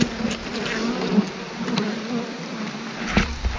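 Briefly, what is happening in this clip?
Honey bees buzzing around an opened hive: a steady hum of many wings, wavering a little in pitch.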